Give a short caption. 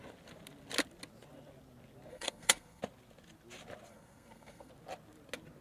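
Scattered rifle shots on a firing range: sharp cracks at irregular intervals.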